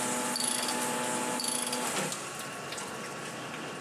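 A cylinder-honing machine running a plateau brush up and down an engine bore, with a steady hum and a short high chirp about once a second. About two seconds in, the spindle stops and winds down with a falling tone, leaving a quieter steady hum.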